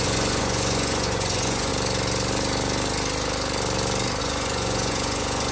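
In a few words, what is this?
lawn tractor engine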